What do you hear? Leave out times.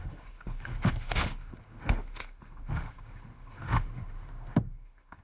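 Water slapping and splashing against the plastic hull of a sit-on-top kayak paddled through choppy water, in irregular loud surges, with the dip and pull of the paddle strokes.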